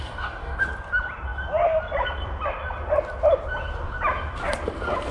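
Boar-hunting dogs yelping and barking in a rapid string of short, high-pitched calls.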